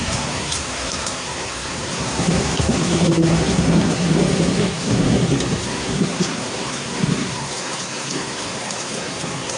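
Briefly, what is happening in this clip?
Steady rain falling on plants and ground.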